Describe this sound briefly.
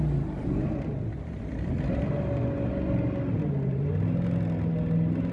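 Small boat's outboard motor running under way.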